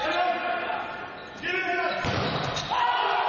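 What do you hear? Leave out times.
Indoor volleyball match sound: voices calling out, with ball hits from the rallies.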